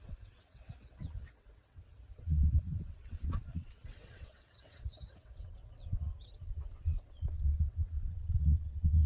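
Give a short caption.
Insects chirring: one continuous high-pitched trill, with irregular low rumbles underneath through much of it.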